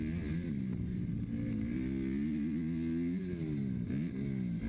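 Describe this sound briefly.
Motocross bike engine heard close up from the rider's own bike, revving up and falling back again and again as she accelerates and backs off around the track.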